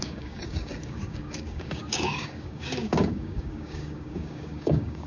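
Fillet knife working on a trout on a plastic fillet table: a few sharp knocks and scrapes of the blade against the board, the loudest about three seconds in, over a steady low hum.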